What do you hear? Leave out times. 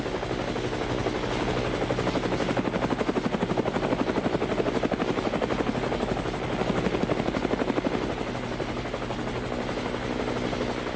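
Helicopter in flight.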